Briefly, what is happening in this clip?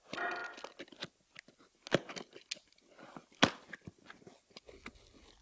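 Cardboard shipping box being opened by hand: packing tape peeling and tearing, with cardboard and bubble wrap crackling in irregular clicks and crinkles.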